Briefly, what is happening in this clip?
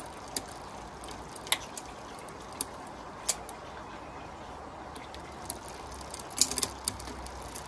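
Bicycle gear shifter clicking and the chain ticking and rattling across the 8-speed rear cassette as the cranks are turned by hand, shifting one gear at a time to test the indexing after the derailleur's adjuster screw was turned. Irregular sharp clicks, bunched together in places.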